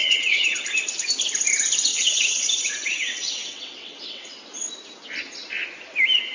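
Birds chirping and calling, with a fast high trill through about the first three and a half seconds and repeated sweeping chirps near the end.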